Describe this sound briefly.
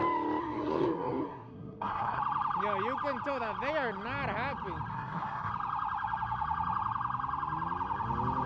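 A Dodge Charger doing donuts: engine revving up and down under a steady, high tyre squeal.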